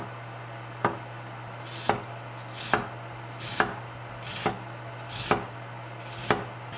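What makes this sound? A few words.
kitchen knife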